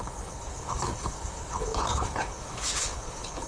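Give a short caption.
Light clicks and knocks of a circuit board and soldering tools being handled against an induction cooker's plastic housing.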